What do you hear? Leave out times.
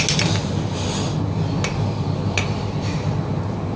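A steel spoon clinking against glass dessert cups and a small syrup cup as it spoons sugar syrup onto set puddings: a handful of sharp clinks.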